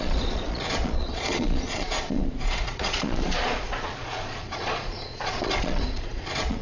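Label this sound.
chisel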